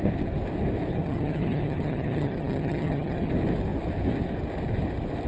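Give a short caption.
Steady rushing noise of wind on the microphone mixed with tyre rumble from a bicycle descending fast on an asphalt road.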